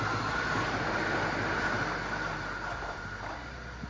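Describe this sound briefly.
Tokyu 5050-4000 series electric train accelerating away.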